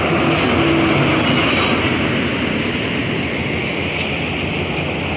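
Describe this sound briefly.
Steady rush of motorway traffic.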